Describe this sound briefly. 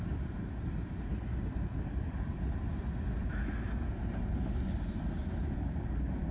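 Freight cars of a long mixed BNSF freight train rolling past: a steady rumble of steel wheels on rail, with clacking over the rail joints.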